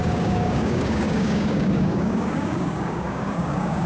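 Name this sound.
steam train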